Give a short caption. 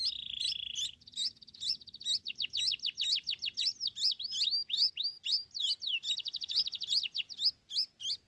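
Sooty-headed bulbul fledglings giving begging calls.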